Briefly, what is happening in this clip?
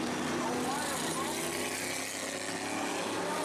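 Tour-Type modified race car engines running at low speed, their pitch rising and falling slowly, with indistinct voices in the background.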